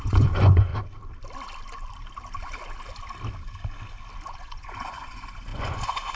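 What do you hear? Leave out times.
River water sloshing and splashing as people wade and crawl through it.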